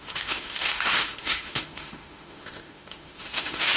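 Paper rustling and crinkling in a few short bursts, the loudest one near the end.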